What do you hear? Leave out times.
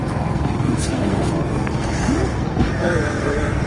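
A steady low drone, like an engine running at a distance, with faint voices talking.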